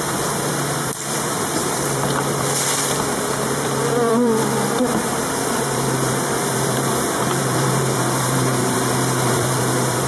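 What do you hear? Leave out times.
A mass of honeybees buzzing steadily in a hive box.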